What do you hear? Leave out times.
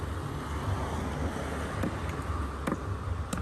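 Large kitchen knife chopping through an eel onto a wooden tree-stump block.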